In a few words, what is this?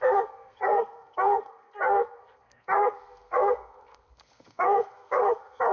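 dog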